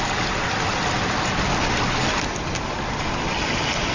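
Steady rushing noise of wind on the microphone and choppy lake water, with no distinct events.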